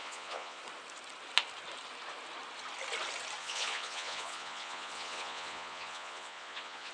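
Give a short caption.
Harbour water gently lapping and trickling.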